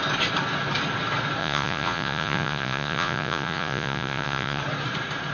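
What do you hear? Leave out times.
Steady low background hum with a faint steady high tone and a few light scattered ticks.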